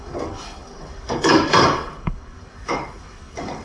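Steel roll-cage tubes scraping and sliding against each other as a tube is worked into place. There are several short scrapes, the loudest about one and a half seconds in, with a sharp click just after.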